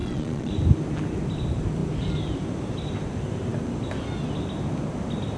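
Woodland ambience: small birds chirping in short, repeated calls over a steady high insect hum, with a single low thump about half a second in.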